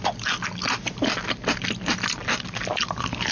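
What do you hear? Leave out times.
A person biting and chewing crunchy fried chicken close to the microphones.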